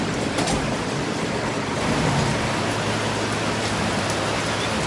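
Steady rain falling, an even hiss with no breaks, over a low steady hum.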